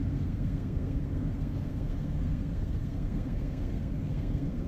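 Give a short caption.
Car driving at steady speed: a continuous low rumble of road and engine noise.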